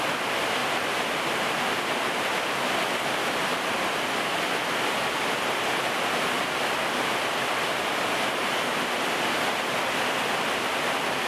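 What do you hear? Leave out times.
Heavy rain pouring down steadily, a dense, even hiss that keeps the same level throughout.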